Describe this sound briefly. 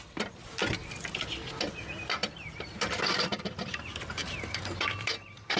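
Scattered metallic clinks and knocks, a dozen or so sharp clacks at uneven intervals, as the unbolted alternator of a 2000 Ford F150 is worked loose from its mount and the 10 mm bolts are handled.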